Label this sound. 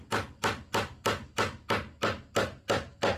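wood striking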